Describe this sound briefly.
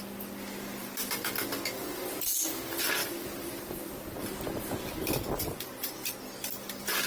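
A handsaw and a chisel working a small piece of wood held in a bench vice. Short runs of quick rasping strokes come several times, with sharp knocks and clicks between them.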